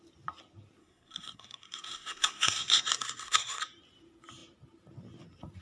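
Rapid rasping, rubbing strokes on a textured cutting board as cut green capsicum rings are handled, lasting about two and a half seconds from a second in, with a few light clicks around them.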